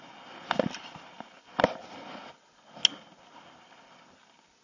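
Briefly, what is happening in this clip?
Handling noise from a baitcasting rod and reel in a small aluminium boat: rustling and a few dull knocks.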